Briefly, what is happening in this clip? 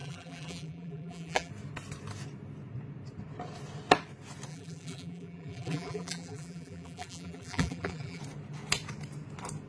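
Hands unboxing a smart watch: scattered taps, clicks and rubbing of a cardboard box, the plastic watch and its silicone strap.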